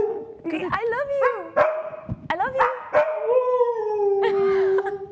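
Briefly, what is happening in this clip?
Siberian husky howling on cue.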